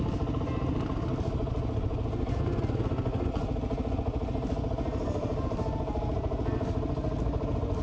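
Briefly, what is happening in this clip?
Suzuki DRZ400S's single-cylinder four-stroke engine running steadily while riding a dirt trail.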